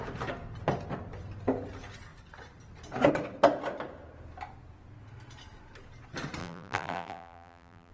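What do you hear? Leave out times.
Old wooden chest being handled: scrapes, knocks and clatter as objects inside are moved about and taken out.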